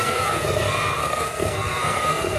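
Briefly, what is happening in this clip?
Small electric hand mixer running steadily, its beaters working flour into cookie dough: a constant motor whine with a slight waver in pitch over a rough churning rumble.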